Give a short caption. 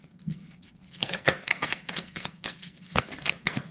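Oracle cards being shuffled and handled by hand.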